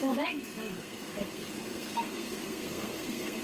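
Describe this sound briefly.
A steady rushing background noise.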